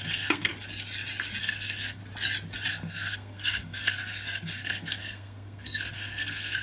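Metal spoon stirring Turkish coffee in a small stainless-steel saucepan, scraping round the pan in quick repeated strokes, about two to three a second, with a brief pause about three-quarters of the way through. This is the heating mixture of coffee, sugar and water being kept moving so it does not stick before it boils.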